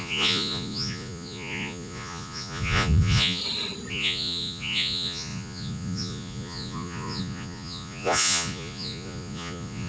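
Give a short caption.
Golf iron striking the ball off fairway grass.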